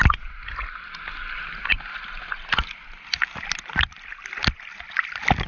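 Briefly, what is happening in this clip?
Underwater sound picked up by a diver's camera: water gurgling and sloshing, broken by many sharp clicks and knocks.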